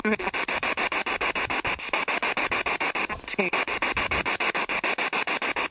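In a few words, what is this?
radio static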